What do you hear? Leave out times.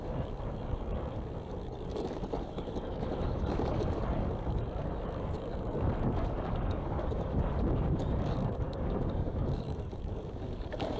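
Riding an electric bicycle: steady wind buffeting on the microphone and tyre-on-road rumble, with frequent knocks and rattles over bumps.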